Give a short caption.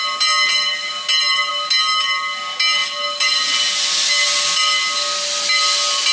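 Spokane, Portland & Seattle 700, a 4-8-4 steam locomotive, rolling slowly past with steam hissing and its locomotive bell clanging away.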